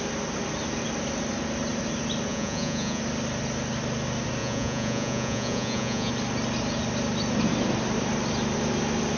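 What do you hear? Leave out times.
Quadcopter drone's motors and propellers humming steadily in flight.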